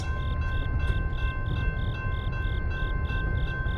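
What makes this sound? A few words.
cricket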